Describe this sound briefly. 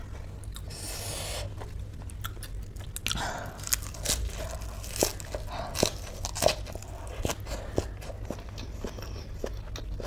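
Close-miked mouth sounds of someone chewing instant noodles, with many small wet clicks and smacks.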